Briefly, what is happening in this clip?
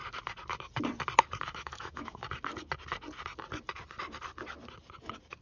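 A dog panting while it chews and smacks on a piece of bread, with many sharp chewing clicks.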